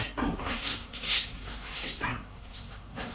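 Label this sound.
plastic parts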